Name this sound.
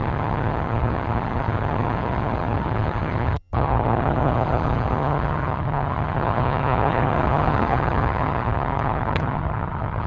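road traffic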